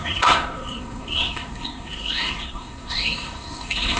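A sharp knock about half a second in as the plastic nest cup is handled, then a run of short, high, squeaky canary chirps.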